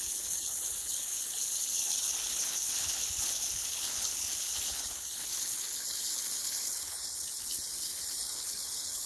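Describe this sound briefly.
Water from a garden hose splashing steadily onto soil and plants in a garden bed.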